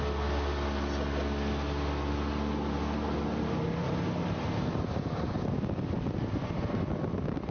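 Motorboat engine running under power as the boat travels at speed. About halfway through, the steady engine tone gives way to a rougher rush of wind and water.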